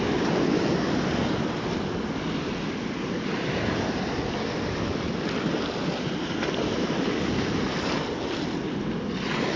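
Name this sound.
surf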